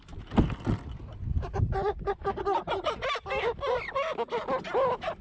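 Cornish Cross broiler chickens squawking, short calls one after another, as one of them is grabbed. A single knock comes about half a second in.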